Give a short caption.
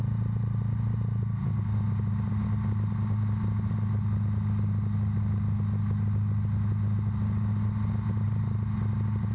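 Breezer ultralight's piston engine and propeller droning steadily in flight, heard with airflow noise.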